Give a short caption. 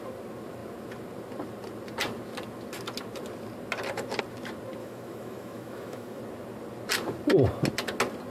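USB stick being pushed into and pulled out of USB-A ports on a metal PC slot plate bracket: scattered sharp plastic-and-metal clicks.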